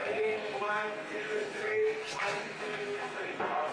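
Voices of people talking in a large room, with two sharp clicks or knocks about two and a half and three and a half seconds in.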